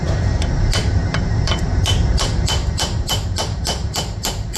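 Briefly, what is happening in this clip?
Hammer tapping a drift to drive a new pilot needle bearing into the crankshaft bore of a VW CFFB 2.0 TDI engine.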